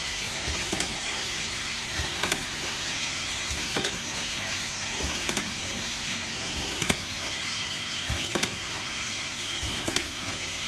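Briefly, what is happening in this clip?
Cap assembling machine running.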